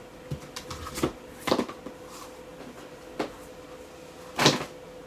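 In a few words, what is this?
sample books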